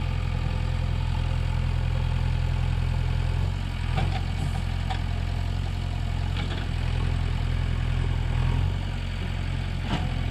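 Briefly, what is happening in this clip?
JCB 3DX backhoe loader's diesel engine running steadily.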